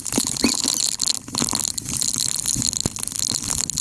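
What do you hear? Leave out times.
Heavy rain falling in a steady hiss.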